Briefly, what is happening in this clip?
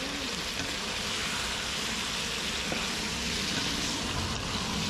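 Food stir-frying in hot oil in a pan, sizzling steadily, with a few light clicks from stirring.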